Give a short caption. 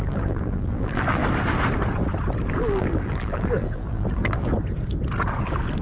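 Steady rushing noise of river water and wind buffeting the microphone as someone wades in a fast current, with a few small splashes.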